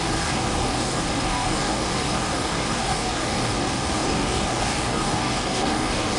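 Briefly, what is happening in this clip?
Steady mechanical room noise, an even hiss and hum like a running fan or ventilation.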